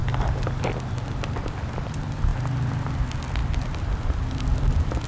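Wind rumbling on the microphone outdoors, with scattered light crackles and crunches of footsteps on sand and gravel.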